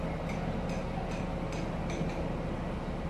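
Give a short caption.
Steady low machinery hum.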